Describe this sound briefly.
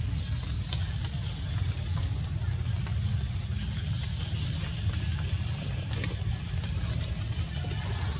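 Steady outdoor background noise: a low rumble under a thin, high steady hum, with a hiss that swells and fades, and a couple of faint clicks.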